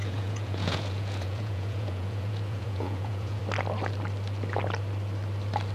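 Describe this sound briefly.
A person drinking from a glass pitcher.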